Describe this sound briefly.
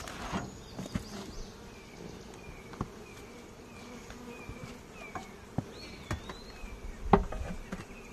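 Honey bees buzzing around an open hive, a faint steady hum.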